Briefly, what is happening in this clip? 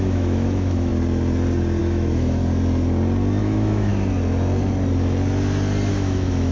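Can-Am Outlander 570 ATV on Apache 360 tracks, its Rotax V-twin engine running under way with revs rising and falling again and again, over a steady low hum.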